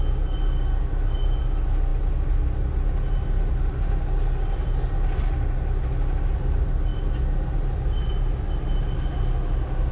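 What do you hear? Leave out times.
Case excavator's diesel engine running with a steady low rumble heard from inside the cab.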